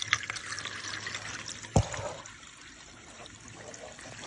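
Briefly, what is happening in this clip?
Water trickling and running along a metal rain gutter and draining down into the downspout outlet, flowing freely now that the leaf clog has been cleared. A couple of sharp knocks break in.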